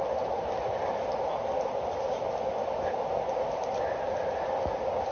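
A steady low background hum, with faint small clicks of metal jewelry being handled; one click, about four and a half seconds in, is a little clearer.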